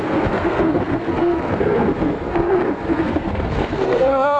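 Wind buffeting the microphone and bicycle tyres crunching over a gravel dirt road while riding. About four seconds in, a held pitched tone starts and rises slightly.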